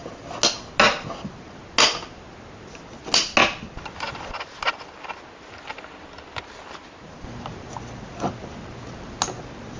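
Rubber bands snapping against notched wooden puzzle pieces as the bands are stretched and hooked into place: five sharp clicks in the first few seconds, the loudest about a second in, then a few faint ticks.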